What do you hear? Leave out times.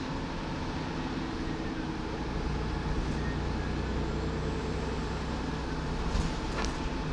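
Dennis Trident 2/Plaxton President double-decker bus under way, heard from the upper deck: a steady diesel engine and road noise.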